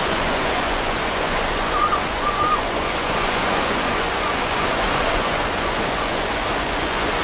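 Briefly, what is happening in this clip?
Ocean surf breaking and washing over a rocky shore.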